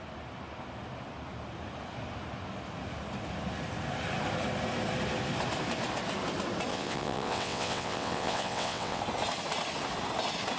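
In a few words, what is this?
freight train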